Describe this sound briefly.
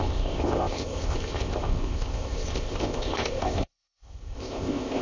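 Wind buffeting the microphone with a heavy, uneven low rumble over water lapping and small knocks around a small boat.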